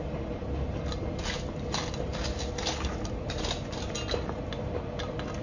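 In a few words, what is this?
garden trowel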